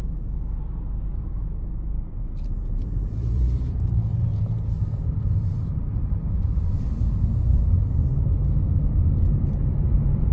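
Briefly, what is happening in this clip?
2021 Honda HR-V Sport AWD driving: steady low engine and road rumble with scattered light clicks.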